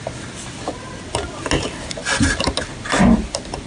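Light plastic clicks and taps as a small white cable connector is worked into the socket on a 3D printer's stepper motor. There are a handful of short ticks, the sharpest about one and a half seconds in.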